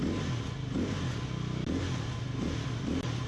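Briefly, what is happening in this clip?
Husqvarna SMR 510's freshly rebuilt 501 cc single-cylinder engine running, with the throttle blipped repeatedly in short revs.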